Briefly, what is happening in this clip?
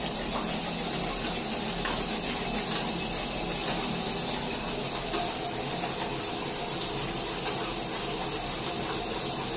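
Hot oil sizzling and bubbling in a large iron kadhai as small pani puri dough discs deep-fry and puff up, a steady hiss. A few light clicks.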